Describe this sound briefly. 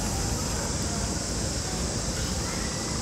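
Steady outdoor background: a high, even insect drone over a low rumble, with a few faint clicks.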